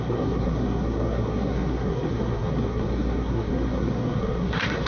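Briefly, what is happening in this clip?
Steady low background hum.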